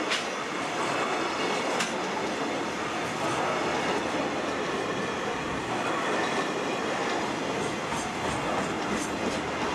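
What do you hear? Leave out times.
Container flatcars of a JR Freight train rolling past close by: a loud, steady rumble of wheels on rail, with repeated clickety-clack knocks as the wheels cross rail joints.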